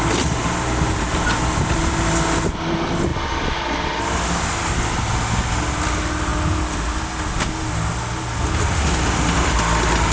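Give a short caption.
Mini excavator's diesel engine running under work, its low steady note breaking off and returning as the machine travels and moves its arm, over a rough mechanical clatter.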